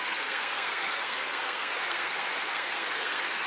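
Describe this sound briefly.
Heavy rain falling steadily, an even wash of sound with no separate drops, gusts or thunder standing out.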